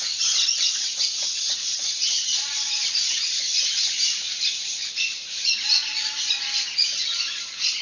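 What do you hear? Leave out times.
Many small birds chirping and twittering steadily in a high register. Now and then another bird gives a short down-slurred whistled call.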